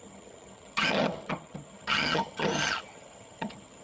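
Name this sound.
hammer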